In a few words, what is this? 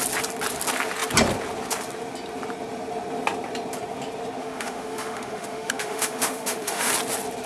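wood fire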